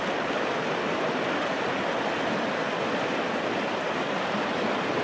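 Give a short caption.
Steady rush of a shallow river riffle running over a gravel bar.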